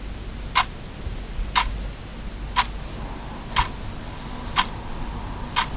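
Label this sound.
clock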